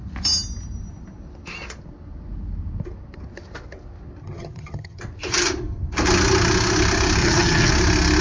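Cordless impact wrench spinning up briefly, then running for about two and a half seconds before stopping, working the mounting nuts of a trailer's spring brake chamber. Before that come a couple of metallic tool clinks.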